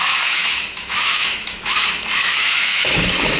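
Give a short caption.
Toy remote-control stunt car's small electric motors and plastic gearboxes whirring, starting and stopping in quick spurts as it is driven.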